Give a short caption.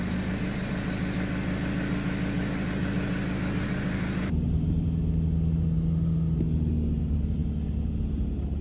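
Ford Ranger heard from inside the cab.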